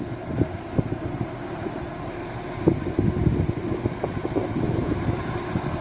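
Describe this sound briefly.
Irish Rail 22000 Class diesel multiple unit passing slowly at close range: its diesel engines hum steadily while the wheels click irregularly over the rail joints.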